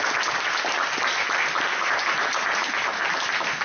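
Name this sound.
applause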